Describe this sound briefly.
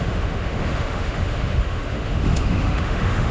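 Wind rushing over the microphone with tyres rolling on gravel as a bicycle descends a dirt track at speed.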